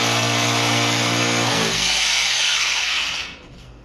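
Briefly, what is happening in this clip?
Corded electric drill boring into a wall.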